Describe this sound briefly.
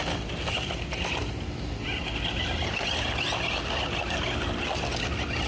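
Adventure Force Trail Chaser battery-powered RC buggy's electric motor whining in repeated bursts as it drives over dirt and tree roots, its pitch rising and falling with the throttle, with scattered knocks and scrapes from the wheels and chassis striking roots and twigs.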